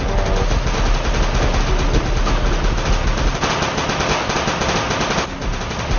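Automatic rifle fire: one long, unbroken burst of rapid shots.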